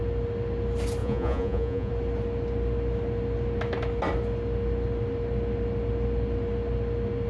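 A steady, even single-tone hum, with a few faint clicks and one sharper knock about halfway through.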